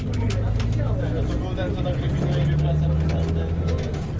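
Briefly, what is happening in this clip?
Interior of a Jelcz 120M city bus under way: the diesel engine drones, with rattles and knocks from the bus body.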